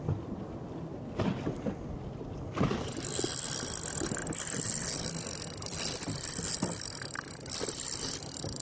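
A fishing reel being cranked while a hooked fish is fought, heard as a steady hiss of turning gears with small mechanical clicks. A quick run of rapid clicks comes near the end.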